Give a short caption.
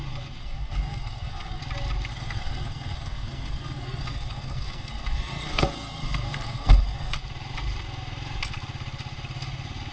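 Small commuter motorcycle's engine running at low speed, heard from the rider's seat.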